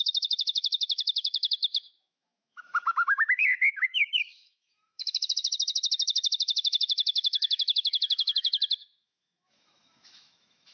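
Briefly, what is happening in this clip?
White-rumped shama (murai batu) singing.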